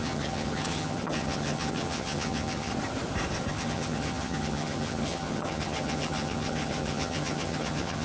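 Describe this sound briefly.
Wax crayon scribbling on paper in quick back-and-forth shading strokes, faint and soft.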